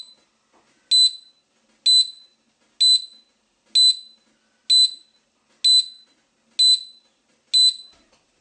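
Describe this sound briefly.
Plug-in household gas detector alarming at propane: a loud, continuous, rapidly warbling high-pitched tone.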